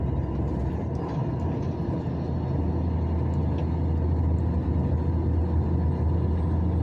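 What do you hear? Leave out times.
Steady engine and tyre noise heard from inside the cabin of a moving vehicle on the highway.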